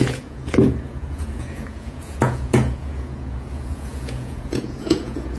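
A spoon stirring dry flour in a plastic mixing bowl, with several light knocks against the bowl, over a low steady hum.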